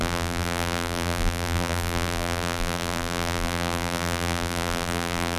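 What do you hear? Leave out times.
Steady rain falling.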